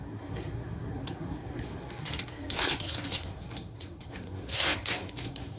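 Hands pressing and stretching oiled dough across a parchment-lined baking sheet: soft rustling of the paper and light taps, with two louder brushing crinkles about three and five seconds in.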